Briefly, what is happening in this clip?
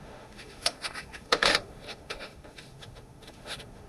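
Small metal mounting hardware clinking and rattling as a shock absorber's lower end is fitted onto its mount by hand: scattered sharp clinks.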